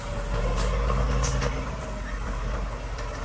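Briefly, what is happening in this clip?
Heavy diesel engines of earthmoving machines, bulldozer or dump truck, running under changing load, their pitch and loudness stepping up and down several times.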